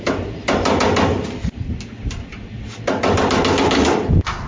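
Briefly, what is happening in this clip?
Hammer striking steel on a Model A front axle's spindle and perch-pin end, in groups of quick sharp blows.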